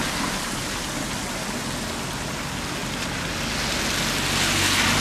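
Thermal-spring water pouring from a fountain's lion-head spout and splashing steadily into a stone basin. Near the end a louder rush with a low hum builds over it.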